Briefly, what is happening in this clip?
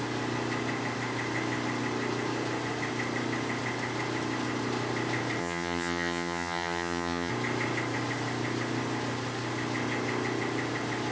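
Metal lathe running with a steady mechanical hum and a repeating beat from its drive.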